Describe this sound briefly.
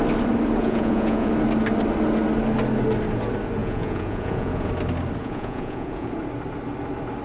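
Tractor engine running, heard from inside the cab while driving.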